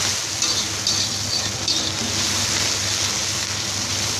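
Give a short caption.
Sliced onions sizzling as they fry in hot oil in a steel kadhai, with a spatula scraping and clicking against the pan as they are stirred.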